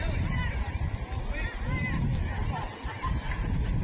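Wind buffeting the microphone with an uneven low rumble, and a few short distant calls rising and falling above it.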